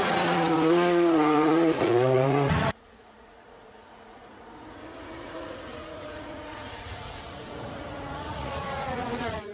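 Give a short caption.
Rally cars driven flat out: engine notes rising and falling through gear changes as cars pass. The sound cuts between several cars, one of them heard approaching from afar and growing louder. There is a short stretch of a quieter, steady engine note, and some tyre and gravel noise.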